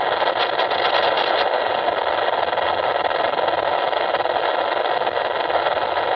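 Steady drone of an RC plane's electric motor and propeller, with wind rush, picked up by the onboard FPV camera's microphone. It is heard through the video receiver's monitor speaker, so it sounds thin and hissy.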